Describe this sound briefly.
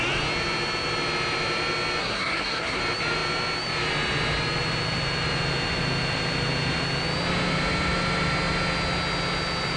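Small camera drone's electric motors and propellers whining, heard close up from the drone itself.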